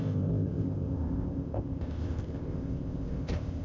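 The diesel engine of a car-carrier truck idling steadily: a constant low hum with a rumble underneath.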